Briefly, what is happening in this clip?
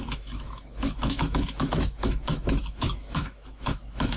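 Typing on a computer keyboard: quick, irregular keystrokes in runs, with a few short pauses between them.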